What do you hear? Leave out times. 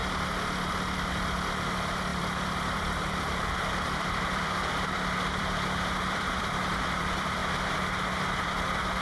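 Motorcycle engine running steadily while riding, a low even drone under a steady hiss.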